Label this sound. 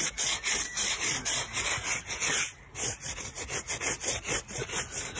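rubbing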